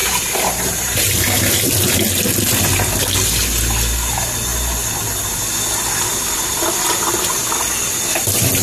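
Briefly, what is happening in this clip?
Kitchen faucet running into a stainless steel sink, its stream pouring into a small electric ramen pot to rinse out the soap suds.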